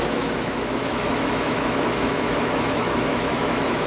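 Aerosol can of primer hissing in short, repeated bursts, about two a second, as the steel hitch frame is sprayed.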